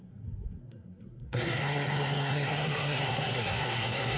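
Immersion blender running on its chopper attachment, chopping strawberries: a loud, steady motor whir with a constant hum that starts abruptly about a second in. Before it come a few light clicks as the motor unit is fitted onto the chopper bowl's lid.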